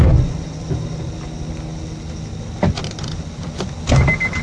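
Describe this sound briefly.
Four heavy thumps.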